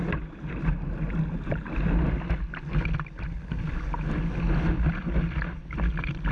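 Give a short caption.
Kiteboard skimming through waves: water rushes and spray hisses under the board, with sharp knocks, while wind buffets the microphone with a steady low rumble.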